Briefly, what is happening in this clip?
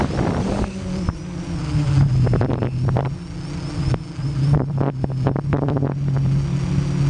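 Hexacopter's electric motors and propellers running with a steady hum and a high whine.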